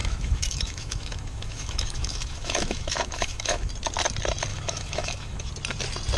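Metal climbing gear clinking and rattling: carabiners, quickdraws and cams on a climber's harness knocking together as he moves and clips the rope. It is a run of sharp clicks, busiest from about two and a half seconds in, over a steady low rumble.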